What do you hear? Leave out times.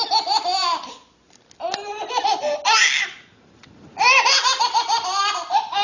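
A baby laughing hard, in about six fits of quick, pulsing belly laughs with short pauses between them.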